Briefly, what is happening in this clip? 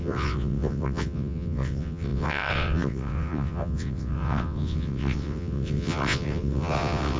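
A 2021 Sea-Doo FishPro idling with a steady low hum under scattered clicks and knocks of fishing tackle being handled.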